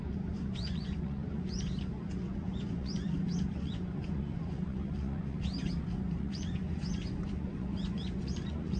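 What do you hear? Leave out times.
Brown-eared bulbul giving short, high chirps in small, irregular clusters, calling with its bill closed. A steady low hum runs underneath.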